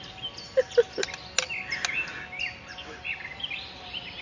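Small songbirds chirping and singing, with a few sharp clinks of a spoon against a breakfast bowl between about one and two seconds in.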